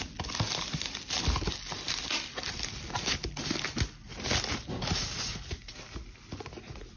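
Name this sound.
bubble wrap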